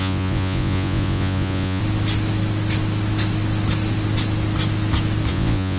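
A pen scratching short strokes on paper while sketching. There are faint strokes at first, then about eight crisper strokes at roughly two a second from a little over one and a half seconds in, over a steady low hum.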